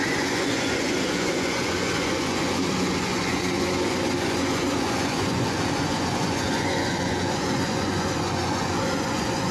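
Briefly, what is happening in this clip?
Kubota DC-105X tracked combine harvester running steadily as it cuts rice, its diesel engine and machinery giving a continuous even drone.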